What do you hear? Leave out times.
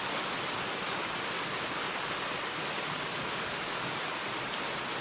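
Water rushing steadily through a beaver dam just breached by a Tannerite blast.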